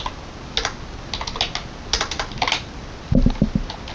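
Computer keyboard typing: scattered single keystrokes with short pauses between them, and a louder, deeper thump a little after three seconds in.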